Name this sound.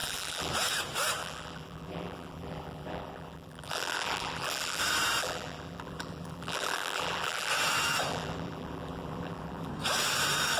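cordless drill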